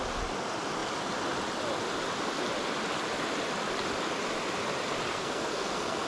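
Small mountain creek rushing over rocks in a riffle: a steady, even rush of water.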